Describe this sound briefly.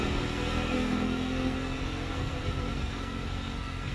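Motorcycle engine pulling the bike along.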